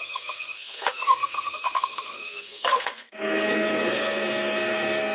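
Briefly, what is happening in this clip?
Angle grinder with a sanding disc running against the edge of a pine board, sanding it smooth.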